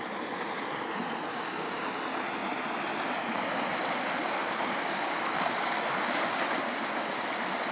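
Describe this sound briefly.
Hot-spring water rushing steadily along a channel beside the travertine terraces: a constant hiss of flowing water.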